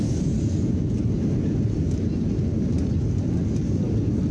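Jet airliner cabin noise in flight: a steady, loud low rumble of engines and airflow heard inside the passenger cabin, with a few faint ticks.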